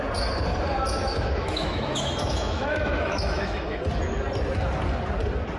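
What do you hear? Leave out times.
Volleyball bouncing and being struck, short sharp knocks on a hardwood gym floor, among players' indistinct chatter, all echoing in a large gymnasium.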